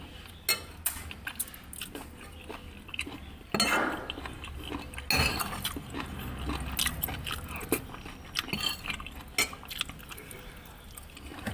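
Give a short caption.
Close-up chewing of satay meat.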